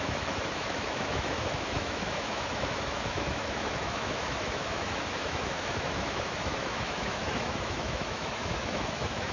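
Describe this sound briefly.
Doosan excavator's diesel engine and hydraulics running with a steady, even noise while it works a hydraulic scrap shear over a pile of scrap metal.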